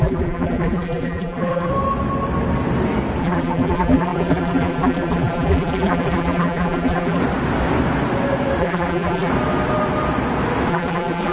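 Montreal Metro MR-73 train approaching through the tunnel: a steady, loud rumble that fills the station without letting up.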